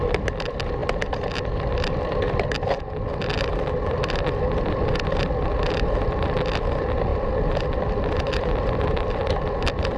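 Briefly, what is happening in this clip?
Steady wind and tyre rumble of a bicycle ride picked up by a GoPro Hero 4, with frequent small clicks and rattles.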